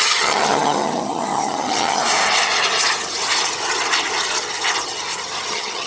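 Jet turbine of a large radio-controlled F-16 model making a fast low pass, its whine dropping in pitch as it goes by. It then carries on as a steady rush that slowly fades as the jet climbs away.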